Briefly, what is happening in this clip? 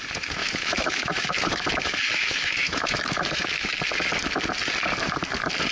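Scott Aspect 35 hardtail mountain bike riding fast over a dirt and root singletrack: constant rattling and clattering of the frame and parts over bumps, tyre noise on the dirt, and wind on the microphone.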